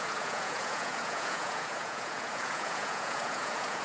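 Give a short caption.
Three fountain jets shooting up and splashing back into a shallow pool: a steady rush of falling water.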